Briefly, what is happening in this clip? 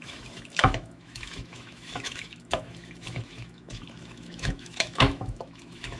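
A wooden spoon stirring a wet mixture of rice, broth, cream soup, chicken, broccoli and cheese in a slow cooker's ceramic crock: irregular wet squelches with short knocks and scrapes of the spoon against the crock.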